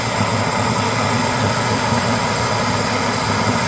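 A 1920s brass Primus kerosene pressure stove burning, its burner giving a steady roar at an even level.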